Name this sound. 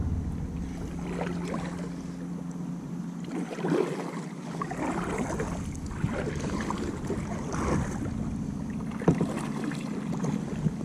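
kayak paddle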